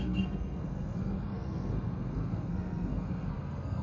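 Motorcycle engines idling at a bike meetup, a steady low exhaust sound, with a brief high tone near the start.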